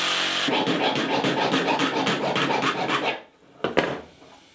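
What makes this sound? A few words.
power tool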